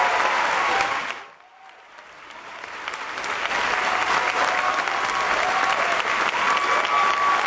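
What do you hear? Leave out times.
Sustained applause from a large audience.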